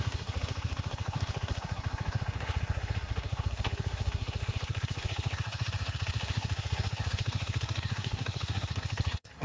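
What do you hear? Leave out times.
2022 KTM RC 390's single-cylinder engine starting after a brief crank and settling into idle.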